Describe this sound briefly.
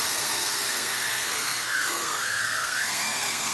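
Small quadcopter drone's electric motors and propellers whining in flight, the pitch rising and falling constantly as the throttle is worked to keep the drone under control.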